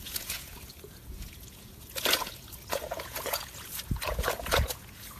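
Water dribbling and splashing off a wet cloth net as it is handled and laid down in the grass, in irregular wet sloshes from about two seconds in.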